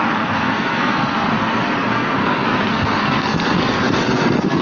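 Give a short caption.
Small piston engine of a fixed-wing UAV buzzing steadily as the aircraft lands and rolls along the runway.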